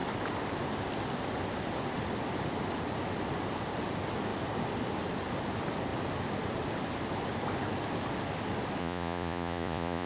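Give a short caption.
Silver Creek's rapids: water rushing and churning over a low rocky ledge, a steady, unchanging noise.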